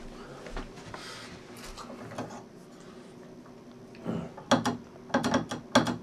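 Candlestick telephone being handled: the receiver is lifted and the switch hook is worked, giving a quick run of sharp mechanical clicks and rattles about four and a half to five and a half seconds in, after some faint handling rustle.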